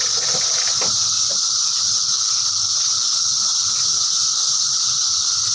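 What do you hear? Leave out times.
Chorus of cicadas buzzing steadily and high-pitched.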